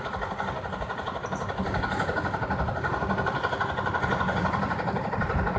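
An engine idling steadily, with no change in pace.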